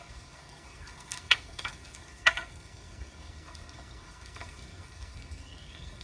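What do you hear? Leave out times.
Hand tools knocking against charcoal and clay: scattered sharp clicks over a faint low rumble.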